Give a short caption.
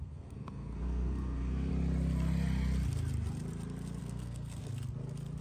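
A motor vehicle engine running nearby.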